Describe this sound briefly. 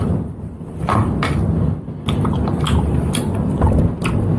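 Scattered small clicks and taps of a toothpick picking cooked snail meat out of the shells, with chewing in between.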